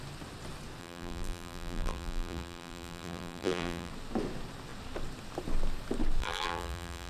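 Food sizzling on a Blackstone flat-top griddle, a steady hiss, with scattered clicks and scrapes of a spatula on the griddle's steel; the loudest scrapes come near the end.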